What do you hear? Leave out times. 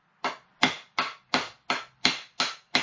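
White nylon hammer tapping the top end of a hickory axe handle that is held head-down, driving the axe head further onto the handle.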